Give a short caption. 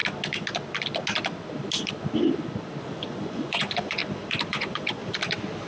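Typing on a computer keyboard: quick runs of keystrokes separated by short pauses.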